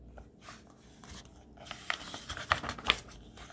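Paper page of a picture book being turned by hand: rustling and crinkling that starts about half a second in and grows busier, with a few short sharp crackles in the second half.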